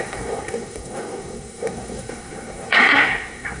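Chopped garlic being scraped off a spatula into a saucepan of frying onion: quiet frying with small scraping ticks, then a sudden louder burst about three seconds in that fades over about a second.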